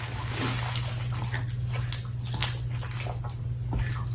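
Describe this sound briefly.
Bare fingers squishing and kneading rice mixed with mashed potato bharta and dal on a plate: a dense run of soft wet squelches and small clicks. A steady low hum runs underneath.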